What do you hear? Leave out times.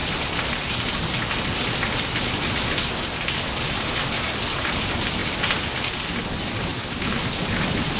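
Steady rain falling on wet pavement, with low rolls of thunder coming and going.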